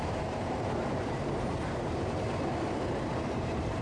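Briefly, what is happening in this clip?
N700 series Shinkansen train rolling in alongside the platform as it arrives at the station, a steady loud rumble and rush of wheels and running gear with a faint steady tone beneath it.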